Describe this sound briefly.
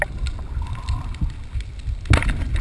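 Water sloshing and gurgling around a camera mounted on a speargun, at and just below the ocean surface, with a few sharp knocks and short splashy bursts.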